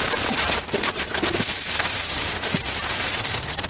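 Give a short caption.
A rag rubbed and wiped by gloved hands over the cast-iron column of a Kearney & Trecker milling machine, in uneven scrubbing strokes.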